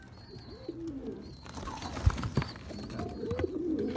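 Domestic pigeons cooing, low coos that rise and fall, about a second in and again near the end. About two seconds in, a few sharp knocks and rustling of movement in the loft.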